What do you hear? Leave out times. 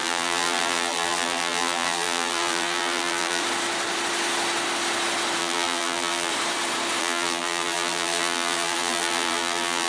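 Front-loader garbage truck's engine running steadily and loudly.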